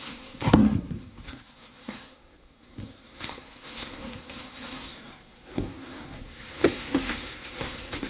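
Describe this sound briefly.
Hiking backpack being handled: nylon fabric rustling, straps and buckles clicking, and a few dull thumps from the loaded pack.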